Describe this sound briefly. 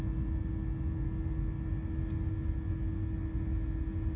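Boeing 737-700's CFM56-7B turbofan engine heard from inside the cabin over the wing.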